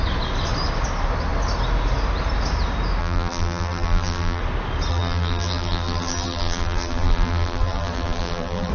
all the mornings of the ... - apr 15 2013 mon